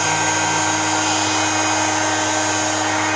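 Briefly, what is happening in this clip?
Embossing heat gun running steadily on its hot setting, its fan blowing with a low hum. The gun is warming up to melt embossing powder.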